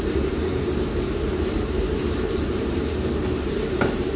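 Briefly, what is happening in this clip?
A steady low mechanical hum with a rumble underneath, like a fan or air-conditioning unit running.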